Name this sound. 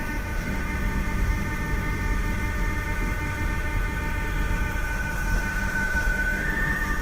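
electric furnace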